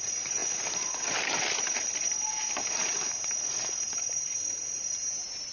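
A steady, high-pitched chorus of insects, with rustling in dry leaf litter about a second in and a single sharp snap about two and a half seconds in.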